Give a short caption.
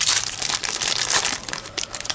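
Foil Yu-Gi-Oh Invasion of Chaos booster pack wrapper crinkling and tearing as it is ripped open and the cards are pulled out.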